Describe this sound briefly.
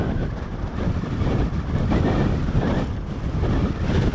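Wind buffeting the microphone of a camera on a bicycle coasting fast downhill: a loud, steady rushing rumble that swells and dips.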